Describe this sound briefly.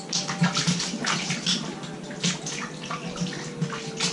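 A freshly landed trout flopping and slapping on wet ice, with water splashing: a string of irregular wet slaps.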